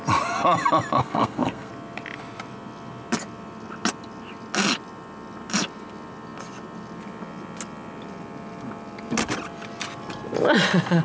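A very thick protein shake being drunk from a large plastic jug: a few scattered gulps and clicks over a faint steady hum. There is a short muffled vocal sound about half a second in and a laugh near the end.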